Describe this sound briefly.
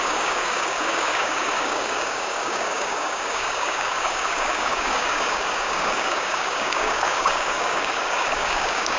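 Steady rush of flowing river water, with a few faint clicks along the way.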